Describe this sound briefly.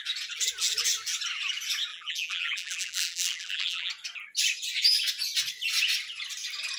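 A flock of budgerigars chattering, with dense overlapping chirps and warbles.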